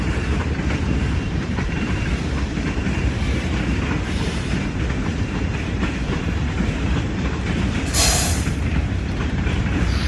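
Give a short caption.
Freight train boxcars rolling past steadily, a continuous rumble of wheels on rail.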